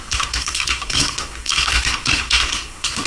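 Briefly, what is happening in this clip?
Typing on a computer keyboard.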